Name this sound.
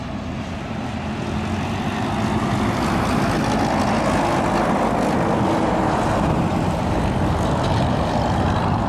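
light aircraft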